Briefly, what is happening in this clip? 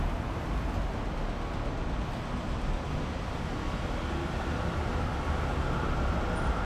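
Steady city street traffic noise: road vehicles running past with a continuous low rumble.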